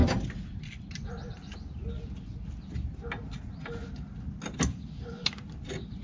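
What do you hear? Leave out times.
Scattered metallic clicks and knocks of hand tools on the brake caliper and pads of a Can-Am Maverick X3 as the old pads are worked out, with a few louder knocks, over a steady low hum.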